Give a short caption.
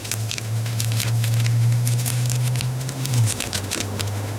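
A two-month-old guinea pig biting and chewing a leaf of lettuce close up: quick, irregular crisp crunches and tearing of the leaf.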